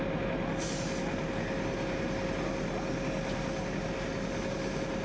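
Fire engines running at the scene: a loud, steady engine-and-pump rumble with a constant whine.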